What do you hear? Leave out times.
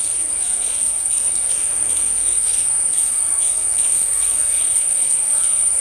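Insects calling in a steady high-pitched drone.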